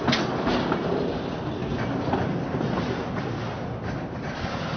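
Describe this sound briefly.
Autorack freight cars rolling past close by: a steady rumble of steel wheels on rail, with irregular clacks and knocks as the wheels cross rail joints.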